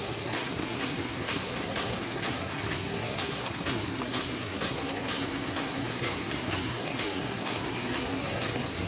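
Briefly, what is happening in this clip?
Steady, fast clatter of running factory machinery.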